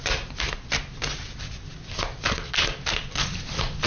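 A deck of tarot cards shuffled by hand, overhand between the palms: a quiet run of quick, irregular card flicks and slaps, several a second.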